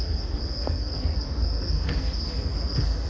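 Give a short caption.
Crickets chirping in a continuous high trill, over a steady low rumble and a few scattered knocks.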